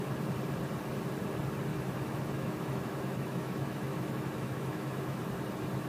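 Steady low hum and hiss inside a stationary car's cabin, the engine idling with the ventilation fan blowing; no sudden sounds.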